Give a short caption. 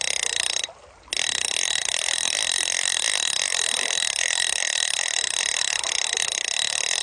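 Fly reel's click-and-pawl drag buzzing as line runs off the spool, starting and stopping abruptly: several short bursts.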